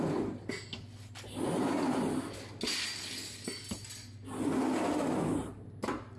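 CNC glass cutting machine's gantry head travelling over a glass sheet: a motor sound that swells for about a second, three times, with sharp clicks between the runs.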